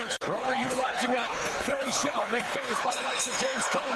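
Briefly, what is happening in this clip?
Speech: voices talking throughout, broken by two brief dropouts where the highlight edits cut.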